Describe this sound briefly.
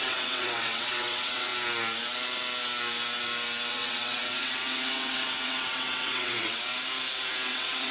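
Handheld electric disc cutter running continuously as it is pushed through a 4 mm GRC fibre-cement board, with a steady whine over a gritty hiss. The motor's pitch wavers under load and dips and recovers a few times as the disc bites into the cut.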